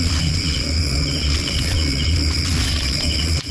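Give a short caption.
Night insects, crickets among them, calling together: steady high-pitched trilling with a pulsing chirp in it, over a low rumble and a few faint clicks.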